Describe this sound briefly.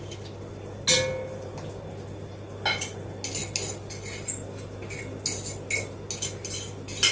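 A spoon scraping and knocking seasoning out of a bowl into a pot.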